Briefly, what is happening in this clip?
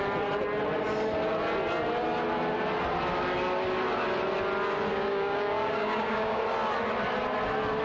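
An engine droning steadily, its pitch slowly rising and falling.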